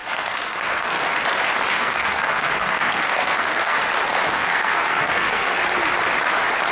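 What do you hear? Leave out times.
Audience applause in a concert hall after a brass band's final chord has died away.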